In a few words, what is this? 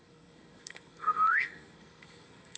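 whistling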